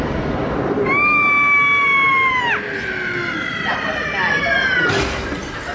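Haunted Mansion stretching-room scare effect through the ride's speakers: a low rumble of thunder, then a high scream held for about a second and a half that drops away sharply, trailing into a second falling cry, and a crash near the end.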